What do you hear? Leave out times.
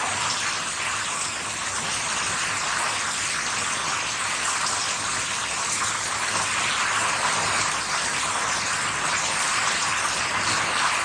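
Heavy rain falling steadily on wet paving, an even hiss.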